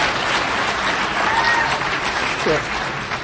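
Audience applause, a dense patter of clapping that dies away near the end.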